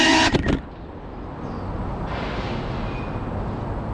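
GEPRC CineLog35 FPV drone's motors and propellers whining, then cutting off about half a second in with a few sharp knocks as the drone comes down on the ground. After that, only steady low outdoor background noise.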